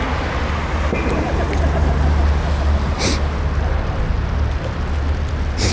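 Steady low rumble of city road traffic, with a short hissing sound about three seconds in and three more in quick succession near the end.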